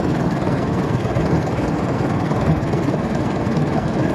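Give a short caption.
1962 Nuffield 460 four-cylinder diesel tractor engine running steadily, heard from the driver's seat.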